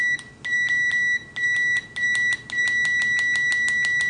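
Klein Tools MM720 multimeter's continuity beeper sounding a steady high tone in five beeps of uneven length, the last held nearly two seconds, over rapid clicks of the probe tips tapping together. The beeper is slow to respond and latches on too long.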